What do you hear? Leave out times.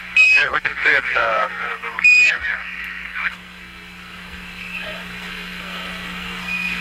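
Apollo 14 air-to-ground radio loop.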